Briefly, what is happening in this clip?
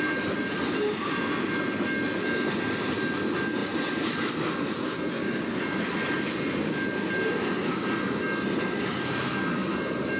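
Freight train of tank cars and covered hopper cars rolling steadily past a level crossing: the continuous rumble of steel wheels on the rails, with clickety-clack over the rail joints. A steady high tone from the crossing's warning bell rings over it.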